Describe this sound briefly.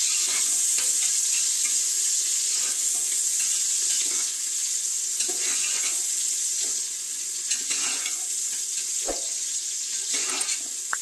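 Whole spices, green chillies and sliced onions sizzling in hot oil in an aluminium pressure cooker. A metal slotted spoon stirs them, scraping and tapping against the pot.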